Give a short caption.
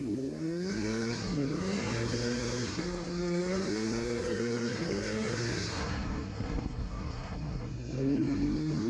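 Snowmobile engine being ridden, revving up and easing off over and over as the throttle is worked. Later it runs at a steadier pitch.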